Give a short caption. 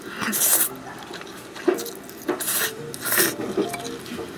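Eating sounds at a table: cutlery clinking against dishes, with several short bursts of mouth noise from eating.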